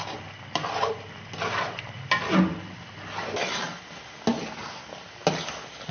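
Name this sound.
stirring food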